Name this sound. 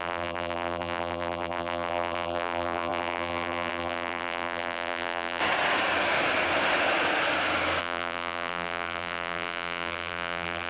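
turboprop airliner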